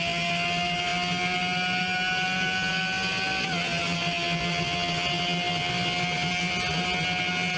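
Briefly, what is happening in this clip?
Suzuki GSX-R1000's inline-four engine accelerating hard, heard from the rider's seat.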